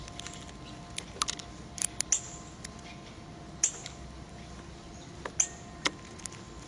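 Male northern cardinal cracking black sunflower seed hulls in its beak: irregular sharp clicks and cracks, about a dozen, some louder than others.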